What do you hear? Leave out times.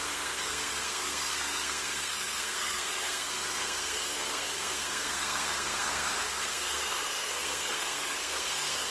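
Pressure washer spraying water onto an air-conditioner indoor unit's evaporator coil.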